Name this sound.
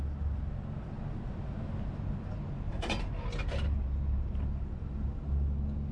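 vending machine hatch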